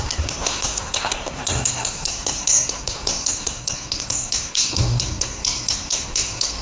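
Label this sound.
dog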